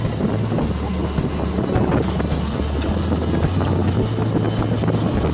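Motorcycle engine running at road speed, with wind noise on the microphone.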